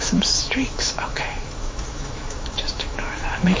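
A quiet, soft-spoken voice making a couple of brief whispered sounds, with faint small clicks and taps from handling a nail polish brush and a paper template.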